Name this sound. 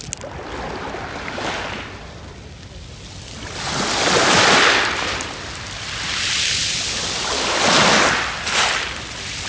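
sea waves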